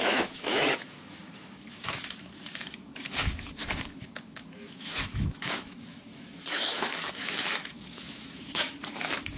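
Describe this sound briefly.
Hands packing cosmetics into zippered pouches: plastic lipstick tubes and compact cases clicking and tapping against each other, with rustling of packaging and fabric and a few duller knocks as items are set down.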